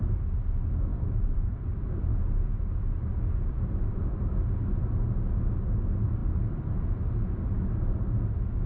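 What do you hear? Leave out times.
Steady low rumble of road, tyre and engine noise heard inside a Perodua Alza MPV's cabin while cruising at highway speed.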